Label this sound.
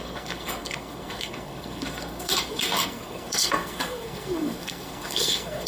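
cutlery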